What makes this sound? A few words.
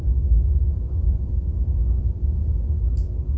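room noise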